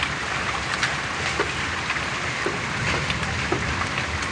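Heavy rain pouring down in a steady roar, with scattered sharp ticks of hailstones striking.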